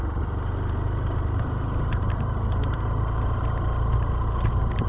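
Motorcycle on the move: steady engine running with a low wind rumble on the mic, and scattered small ticks throughout.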